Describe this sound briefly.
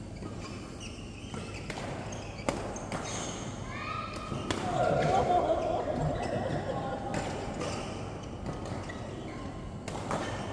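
Badminton rally in a large, echoing hall: rackets striking the shuttlecock in sharp, irregular cracks, with players' voices and calls coming and going between the hits.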